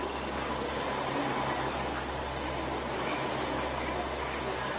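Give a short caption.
JR KiHa 40-series diesel railcar idling at a station platform.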